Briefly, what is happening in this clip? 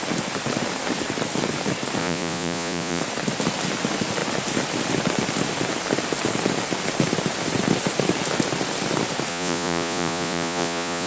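Steady rain pattering on an umbrella held overhead and on the wet road.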